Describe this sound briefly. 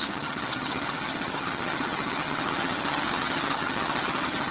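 Homemade engine-driven circular sawbench running steadily, its blade cutting medang timber. A harsher, higher sawing sound comes in several times as the blade bites the wood.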